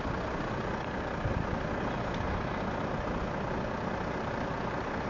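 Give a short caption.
Heavy truck's diesel engine idling steadily while the truck stands coupled to its trailer.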